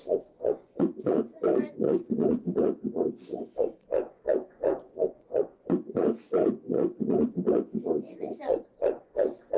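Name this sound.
fetal heartbeat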